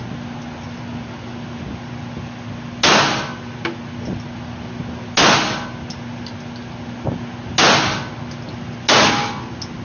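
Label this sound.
handgun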